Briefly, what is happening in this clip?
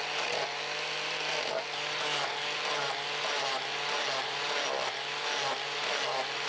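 Angle grinder with a sanding disc running steadily against a wooden knife handle.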